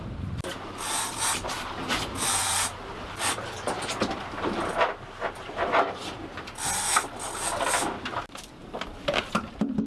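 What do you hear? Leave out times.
Boat motor running steadily under wind and sea noise while line is wound in on a big-game reel.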